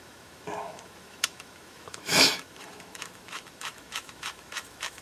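Small precision screwdriver clicking on the tiny screws as they are driven back into an iPhone 6 Plus's metal shield plate: a run of about eight light clicks, some three a second, in the second half. Before them, a little before the middle, comes a short loud sniff, the loudest sound.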